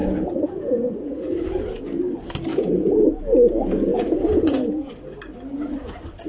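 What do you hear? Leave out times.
Domestic pigeons cooing in a loft: a continuous low, warbling coo with scattered short clicks and rustles.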